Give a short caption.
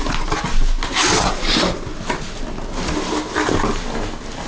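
Packing tape torn off a sealed cardboard shipping case and the cardboard handled, in several separate noisy bursts.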